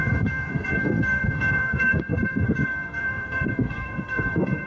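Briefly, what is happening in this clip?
Railroad grade-crossing warning bells ringing steadily, the signal for an approaching train.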